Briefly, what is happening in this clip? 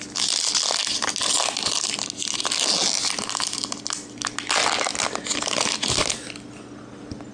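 Pokémon booster pack's foil wrapper being torn open and crinkled by hand.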